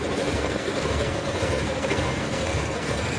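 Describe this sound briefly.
An engine running steadily at idle, a continuous low throb.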